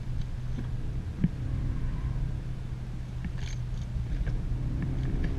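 Renault Mégane RS 275's turbocharged 2.0-litre four-cylinder engine and road noise droning steadily inside the cabin, with a couple of sharp knocks, one about one and a half seconds in and one near the end.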